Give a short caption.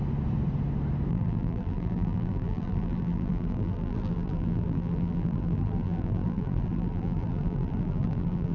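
Steady cabin noise inside a Boeing 737-800 on the ground: its CFM56-7B turbofans at idle thrust during taxi, a steady hum over a low rumble.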